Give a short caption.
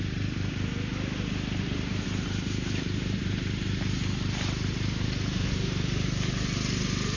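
An engine runs steadily with a low, pulsing drone.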